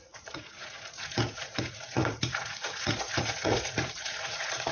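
Fork stirring wet grated-potato pancake batter in a glass bowl, mixing in the flour. Irregular wet scraping, with sharper clicks where the fork knocks the glass.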